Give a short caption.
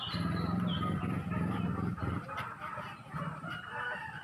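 Birds chirping.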